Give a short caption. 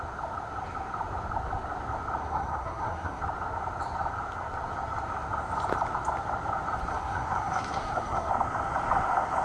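Melbourne Z-class tram running on ballasted track, its wheel and motor noise growing steadily louder as it approaches and passes close by.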